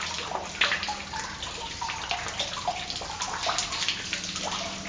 Herbeumont, Belgique - Slate quarry
Entrance of a flooded underground slate quarry, with drops falling into a lake, and distant sounds of the birds.
Herbeumont, Belgium, 17 June 2018, 09:00